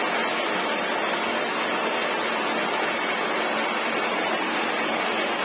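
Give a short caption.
Hydraulic rock drills of a tunnel drilling jumbo drilling into the rock face: a loud, steady, dense noise without let-up.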